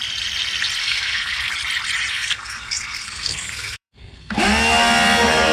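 A steady rushing hiss in the water plumbing, then after a short break a 12-volt DC water pump motor starts up, its hum rising quickly in pitch and settling into a steady whine as it pumps.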